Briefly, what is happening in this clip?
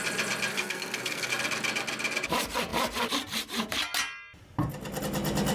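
Wood lathe spinning a cast epoxy-resin and cork vase blank while a hand-held gouge cuts into it: a scraping cut with a fast, even flutter, in several stretches that start and stop abruptly.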